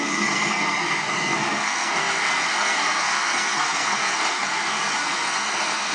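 Steady rush of engine and wind noise inside a small propeller plane's cabin with the jump door open, played back through a TV's speaker.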